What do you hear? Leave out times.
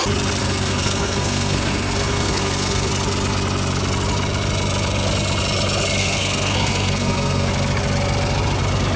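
Polaris Trail Touring snowmobile's two-cylinder two-stroke engine starting.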